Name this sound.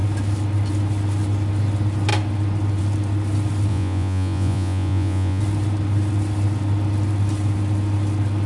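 hum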